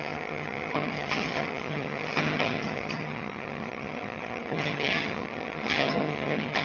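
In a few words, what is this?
excavator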